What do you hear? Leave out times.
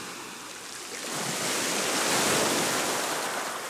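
Choppy sea washing up on a shore.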